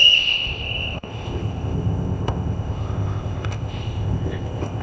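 Referee's whistle blown once, a single steady blast of about a second. A steady low rumble runs underneath, with a few faint knocks later on.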